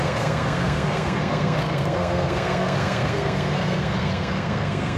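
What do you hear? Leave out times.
Engines of autocross racing trucks running and revving.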